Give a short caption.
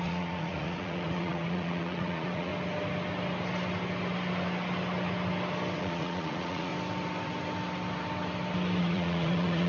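GXP hammer mill running under load, crushing paddy straw and corn stalks: a loud, steady machine drone with a strong low hum over a dense rushing noise.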